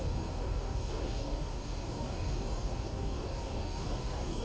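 Single-engine light airplane's piston engine and propeller running steadily, heard as a constant loud drone inside the cockpit.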